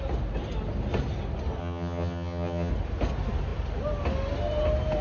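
Narrow-gauge passenger train rolling along, heard from an open car: a steady low rumble with irregular clacks from the rails. About four seconds in comes a drawn-out squeal of the wheels, lasting about a second.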